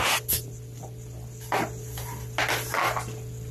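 Handling noise from a phone being moved: a loud rubbing rustle against the microphone at the start, then a few light knocks and taps as it is set down and items are placed on the desk.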